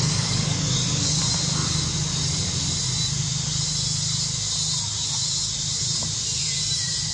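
Steady outdoor forest background: an even high hiss over a low hum, with a few faint rustles of dry leaf litter.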